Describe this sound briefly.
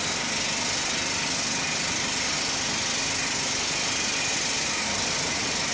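Blast furnace taphole being opened: a loud, steady roar of the taphole machine and of hot gas, molten iron and sparks blowing out.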